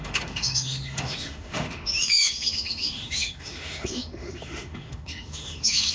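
Birds chirping in short bursts, about two seconds in and again near the end.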